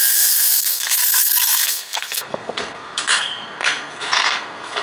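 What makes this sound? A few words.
cordless drill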